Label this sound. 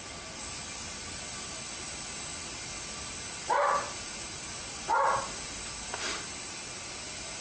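dog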